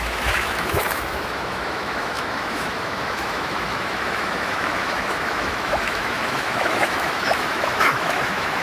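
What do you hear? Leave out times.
River water flowing steadily.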